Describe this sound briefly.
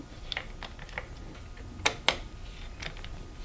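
Irregular light clicks and taps of a hex key and small metal parts as a motorcycle handlebar perch mount is unbolted.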